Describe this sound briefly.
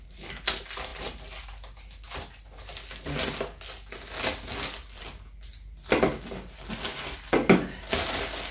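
Clear plastic packaging crinkling and rustling on and off as a bundle of white clothes hangers with metal hooks is unwrapped and handled.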